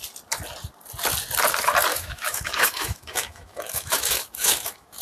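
Packaging being handled and crinkled while accessories are unpacked: an irregular run of rustling and crackling with small knocks.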